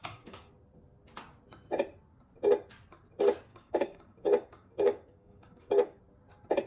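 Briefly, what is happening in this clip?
The sound system of a 1/14 RC tractor truck playing a series of clicks.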